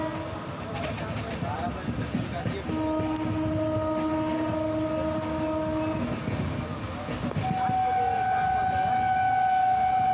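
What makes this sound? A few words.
train horn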